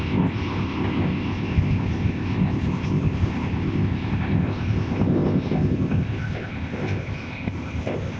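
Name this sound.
freight train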